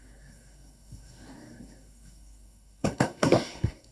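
Hand sewing of T-shirt fabric: mostly quiet, with a faint soft sound of thread being drawn through cloth. About three seconds in comes a cluster of short fabric rustles as the cloth is handled.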